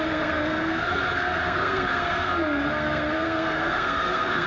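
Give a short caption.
Speedway racing sidecar's engine running hard at high revs. Its pitch drops and climbs back several times as the throttle is eased and reopened through the bends. Heavy wind and track rush on the onboard microphone runs underneath.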